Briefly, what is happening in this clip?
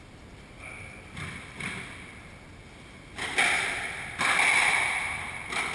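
Squash rally.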